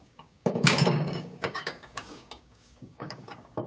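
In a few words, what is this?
hand saw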